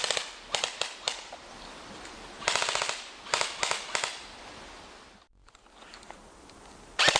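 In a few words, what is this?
airsoft gun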